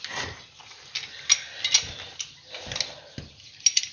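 A Lister three-cylinder air-cooled diesel engine being turned over slowly by hand with the starting crank, giving irregular metallic clicks and ticks that come faster near the end. The engine has just been freed from seizure and still turns a little tight.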